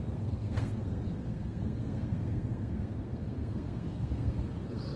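Steady low outdoor rumble, such as wind on the microphone or distant traffic. A short sharp rustle comes about half a second in, and a faint bird chirp about four and a half seconds in.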